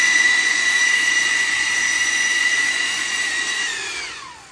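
Ryobi 40-volt cordless leaf blower running at turbo speed with a steady high whine over the rush of air. About four seconds in, the whine drops in pitch and fades as the fan winds down.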